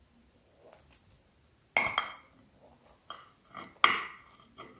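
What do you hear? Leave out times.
Kitchen scissors cutting through a baked pizza crust: a series of sharp metallic snips and clinks with a short ring as the blades close and touch the ceramic plate.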